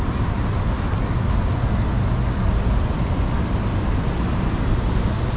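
Steady outdoor background noise with a heavy low rumble and no distinct events.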